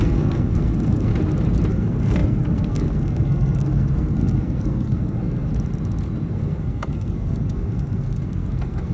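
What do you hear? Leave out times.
Steady low rumble of a road vehicle on the move: engine, tyre and wind noise.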